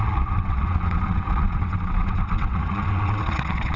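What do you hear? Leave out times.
Racing go-kart engines running hard on track, their pitch rising and falling as the karts accelerate and slow through the corners.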